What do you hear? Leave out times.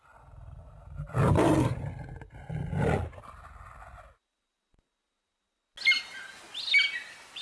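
A leopard's rasping roar.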